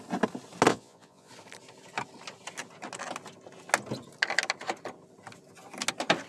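A car door being eased open slowly: a few faint clicks and knocks, the loudest about half a second in, then scattered clusters of small clicks.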